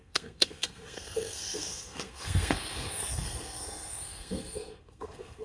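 Rottweiler puppy mouthing and chewing at a person's hand, snuffling and breathing hard, with a few sharp clicks in the first second.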